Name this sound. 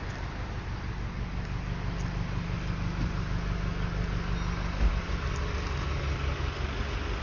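traffic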